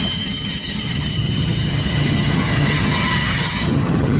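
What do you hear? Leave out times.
Freight cars rolling past on jointed track: a steady rumble of steel wheels on rail, with high-pitched wheel squeal sounding on and off.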